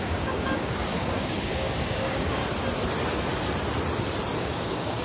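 Steady rush of a swollen, muddy stream flowing fast, with faint distant voices.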